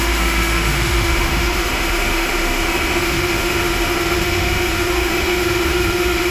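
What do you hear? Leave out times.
Makita 700C router spindle on a CNC machine running at a steady speed while milling the final cutout, a constant whine with a low rumble underneath. Faint rising and falling tones come and go as the machine's axes move.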